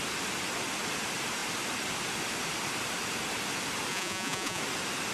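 Waterfall rushing: a loud, steady, even rush of falling water.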